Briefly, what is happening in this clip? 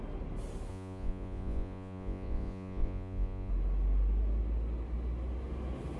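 Hong Kong double-decker tram heard from its upper deck.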